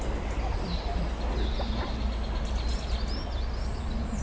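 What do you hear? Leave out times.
Small birds chirping and singing, many short high calls and trills, over a low steady rumble.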